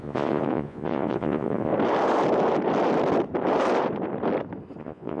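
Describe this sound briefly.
Wind buffeting the microphone, a loud rough rushing that comes in gusts and drops away again and again.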